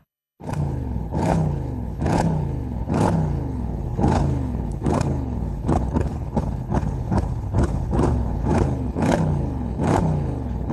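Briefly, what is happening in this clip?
A Mercedes-AMG with square quad tailpipes revved over and over while standing.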